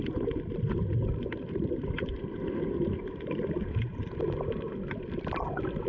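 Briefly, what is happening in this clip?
Muffled underwater sound: low sloshing and gurgling of water moving around the submerged camera, with irregular bumps and short bubbling swells.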